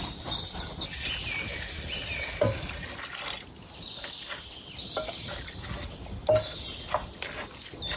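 Liquid poured from a steel pot into a cast-iron Dutch oven, then stirred with a wooden spoon. Two sharp knocks against the pot, one near the middle and one near the end, are the loudest sounds.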